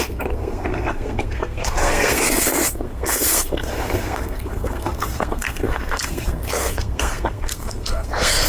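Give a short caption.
Close-miked chewing and biting of roast lamb leg meat: irregular wet, squishy mouth sounds with small clicks, and a few louder swells of noise as meat is torn from the bone by hand.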